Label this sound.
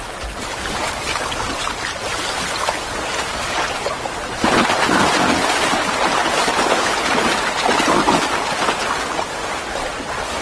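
river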